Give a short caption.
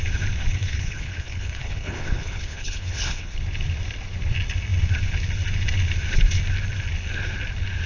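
Mountain bike riding fast down a dirt forest trail.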